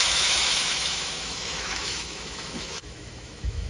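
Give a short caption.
Slices of ham sizzling on a hot griddle.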